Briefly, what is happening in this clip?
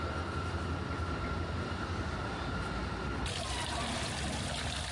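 Steady rush of running water with a low hum underneath.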